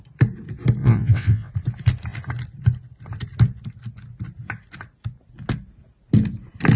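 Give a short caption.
Steel saw chain clicking and rattling as it is handled and seated link by link around the guide bar of a BU-KO multitool pole-saw attachment, with irregular knocks and clicks throughout.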